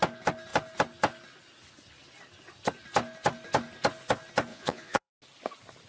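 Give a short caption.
Cleaver chopping diced tomatoes on a round wooden chopping block.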